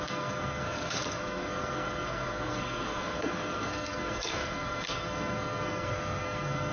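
A handful of sharp clicks and taps as ribbon-cable connectors and head cards are handled and seated on a Roland printer's head board, loudest about a second in and twice near the middle. Under them runs a steady machine hum with a few constant tones.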